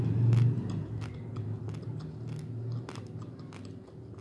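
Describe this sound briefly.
Raw basmati rice being chewed close to the microphone.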